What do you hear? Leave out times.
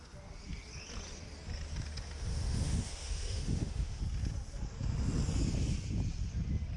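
1/8-scale on-road RC cars running laps, their high-pitched whine repeatedly rising and falling as they accelerate, brake and pass.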